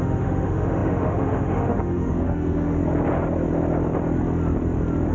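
ATV engine running steadily while riding, its pitch shifting slightly about two seconds in.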